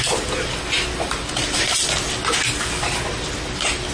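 Oracle cards being laid down and slid into place on a tabletop: a few faint, separate taps and light scrapes spread over a few seconds.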